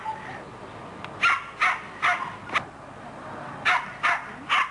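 Plummer terrier barking: one bark at the start, then a run of four sharp barks, a short pause, and three more.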